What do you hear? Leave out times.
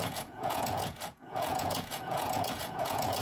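Hand-cranked shoe patcher sewing machine stitching through 7 to 8 ounce leather.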